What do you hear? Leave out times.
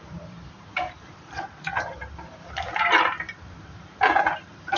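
Wet, soaked chana dal being tipped by hand into a stainless steel mixer-grinder jar: a handful of short, wet rattling pours of lentils against the metal.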